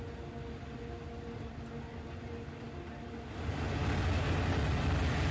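Swaraj 8100 EX combine harvester running as it cuts rice: a steady engine-and-machinery drone that turns abruptly much louder and rougher about three and a half seconds in.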